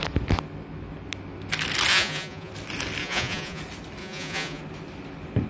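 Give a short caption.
Handling noise as a canvas sneaker is moved about on its display stand.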